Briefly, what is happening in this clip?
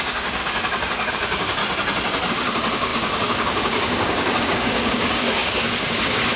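Peppercorn A1 Pacific steam locomotive 60163 Tornado approaching with its train, growing steadily louder.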